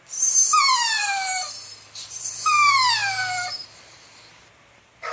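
A dog crying twice through a smartphone's small speaker: two long calls, each about a second and a half and falling in pitch, then a short quieter sound near the end.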